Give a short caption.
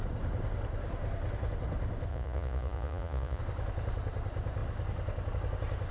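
Motorcycle engine running at low speed in town traffic, a steady low rumble with road noise, heard from the bike itself.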